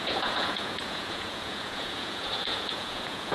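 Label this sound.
metal rings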